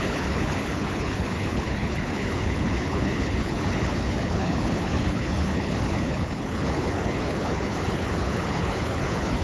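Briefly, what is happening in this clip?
Ocean surf: a steady wash of breaking waves, with wind buffeting the microphone.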